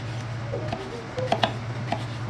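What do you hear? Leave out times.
Kitchen knife cutting raw potatoes into cubes on a wooden cutting board: several sharp knocks of the blade meeting the board, spaced unevenly.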